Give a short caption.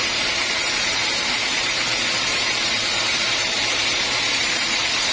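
Sawmill band saw running and ripping lengthwise through a dense teak beam: a steady machine noise from the blade and its drive.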